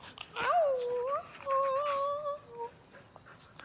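A dog whining and howling in three drawn-out calls during play: the first bends up and down, the second is held level, and the third is short. Light clicks and rustles of the dog mouthing a hand come before the calls.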